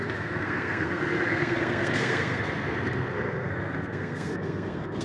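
Steady outdoor street noise, swelling to its loudest about one and a half to two and a half seconds in and then easing back.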